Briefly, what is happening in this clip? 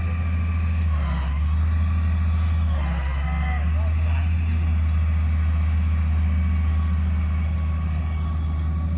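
Massey Ferguson tractor's diesel engine running loud and steady.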